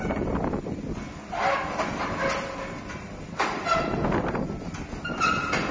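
Steel folding shop door with no top rail being pushed along by hand: the leaves rumble and rattle as they roll, with several short metal squeals.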